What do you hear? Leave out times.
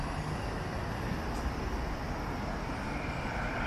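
Steady city traffic noise heard from a moving bicycle on a busy street.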